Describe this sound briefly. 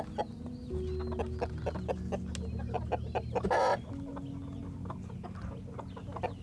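Chickens clucking, with many short quick clucks and a few louder short bursts.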